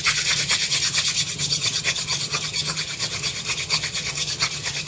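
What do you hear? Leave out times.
Two palms rubbed briskly together.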